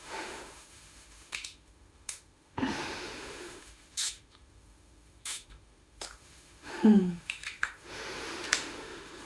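A woman's soft breathy exhales and sighs, with a short falling hum or chuckle about seven seconds in, and a few light clicks scattered between them.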